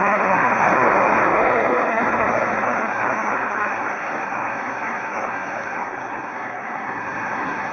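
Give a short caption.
Road traffic noise of trucks and cars.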